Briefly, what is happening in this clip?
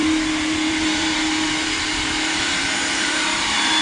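Ryobi 1600 PSI electric pressure washer running: a steady motor and pump hum under the hiss of the water spray.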